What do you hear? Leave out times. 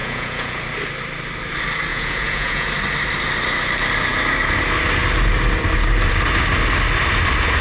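Suzuki Burgman 400 scooter's single-cylinder engine pulling away and running at road speed.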